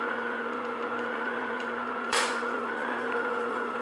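Electric stand mixer running on low speed, its flat beater working flour into cake batter in a glass bowl: a steady motor hum with a wavering whine above it. A single sharp clack about two seconds in.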